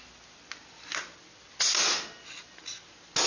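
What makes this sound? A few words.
rivet gun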